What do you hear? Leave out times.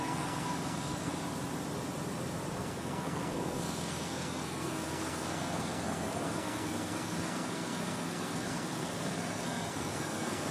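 A CNC press brake's electro-hydraulic power unit running steadily, its motor and hydraulic pump giving a constant hum with a hiss over it.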